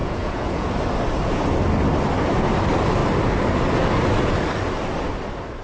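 Ocean surf washing, a steady rush of waves that swells in the middle and fades out near the end.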